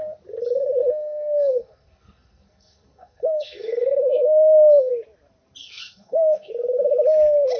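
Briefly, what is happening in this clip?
Ringneck dove cooing: a short note.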